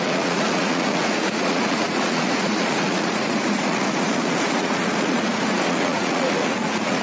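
Muddy floodwater rushing in a fast torrent: a loud, steady roar of churning water.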